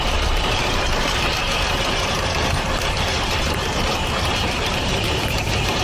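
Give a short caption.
1/10-scale Gmade Buffalo GS02F rock crawler with a Hobbywing Fusion motor crawling over dirt, rocks and roots. The electric motor and drivetrain whine while the tires crunch and grip on the trail, with a few sharp clicks.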